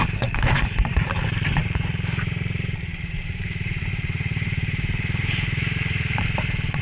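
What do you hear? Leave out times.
Small off-road buggy's engine running with a steady low hum, with frequent clicks and rattles of the frame and camera mount over rough ground.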